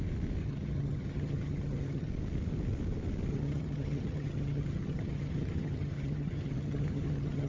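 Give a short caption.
Honda NC700X motorcycle riding at a steady cruise: the parallel-twin engine's drone blended with a steady low rush of wind and road noise on the microphone, with no gear changes or revving standing out.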